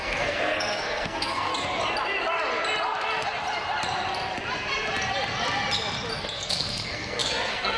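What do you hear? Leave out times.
Basketball game sounds in a gym: a ball dribbling and bouncing on the hardwood court under steady voices of players, coaches and spectators.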